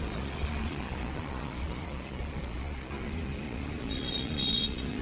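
Steady low rumble of road traffic, with a vehicle's engine tone rising above it in the second half. Two short high-pitched sounds come near the end.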